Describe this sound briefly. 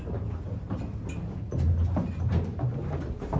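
Footsteps of several people going down a steep staircase: irregular knocks and scuffs, uneven in pace, with a faint low rumble underneath.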